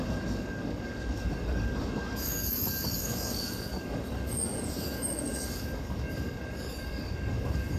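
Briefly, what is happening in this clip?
Intermodal container freight train rolling past: a steady rumble of wagons and wheels on the rails.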